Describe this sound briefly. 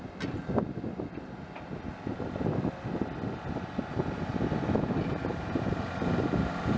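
The Kubota 3.3-litre four-cylinder turbo diesel engine of a 2002 Thomas Pro Tough 2200 skid steer running, its sound rising and falling in strength.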